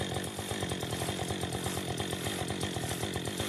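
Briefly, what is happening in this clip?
Old-style crosscut saw rasping through a log in steady back-and-forth strokes.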